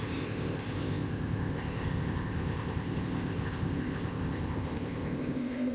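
Diesel engines of single-drum road rollers (compactors) running steadily as the machines roll over a gravel base, a continuous even drone with a low rumble.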